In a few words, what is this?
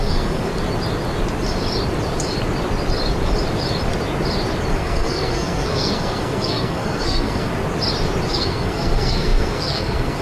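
chirping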